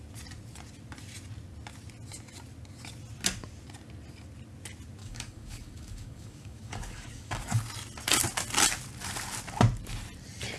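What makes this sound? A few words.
card pack wrapper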